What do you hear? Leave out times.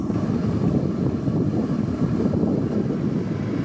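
Kubota M7171 tractor's four-cylinder diesel running steadily under load while pulling a combined rotary harrow and maize planter through the soil, a continuous drone of engine and working machinery.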